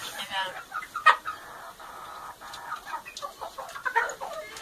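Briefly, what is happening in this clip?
Domestic chickens clucking, in short scattered calls with a few sharp clicks in between.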